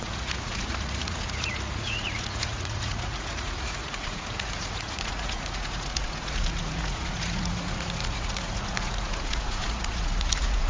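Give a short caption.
Steady rain falling on leafy garden plants: an even hiss dotted with many small drop ticks.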